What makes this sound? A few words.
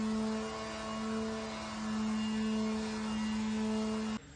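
hum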